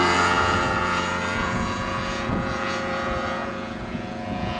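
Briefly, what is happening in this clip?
Desert Aircraft DA-170 two-stroke petrol engine of a 40% scale Yak 55 radio-controlled aerobatic plane, running loud with its pitch swinging up and down again and again as the plane flies aerobatics.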